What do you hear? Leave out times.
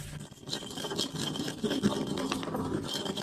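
Wooden pestle grinding a wet green chutney in a terracotta mortar.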